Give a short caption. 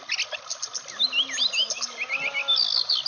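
Brown-chested jungle flycatcher singing continuously, a rapid, varied run of high whistles, chirps and short pitch glides, over the steady rush of a flowing stream.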